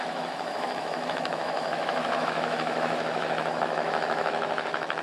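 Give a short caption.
Radio-controlled scale Bell 206 JetRanger helicopter running at steady high power as it lifts off and climbs away: engine and rotors running, very noisy.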